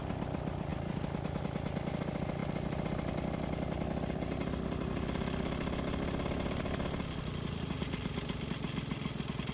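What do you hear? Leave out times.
Paramotor engine idling steadily.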